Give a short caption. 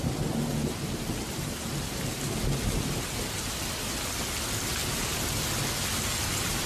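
Heavy downpour with thunder.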